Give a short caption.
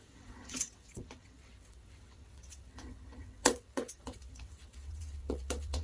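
Shaving brush working lather.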